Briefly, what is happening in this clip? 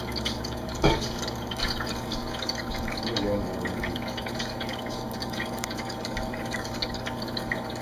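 A cat eating raw ground lamb from a glass dish.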